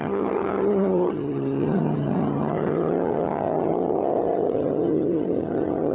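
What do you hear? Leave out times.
Several racing car engines running together, their pitch rising and falling as they rev and pass.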